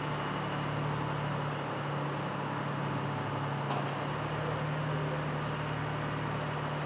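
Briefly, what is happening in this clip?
Steady low machinery drone with a hiss over it from ground equipment in an aircraft hangar while a jet is being moved.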